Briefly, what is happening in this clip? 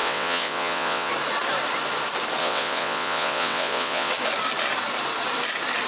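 A hand windscreen saw rasping through a car's laminated windscreen in repeated strokes as the glass is cut away for a rescue, over a steady engine hum.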